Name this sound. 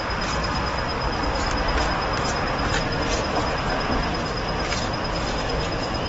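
playing cards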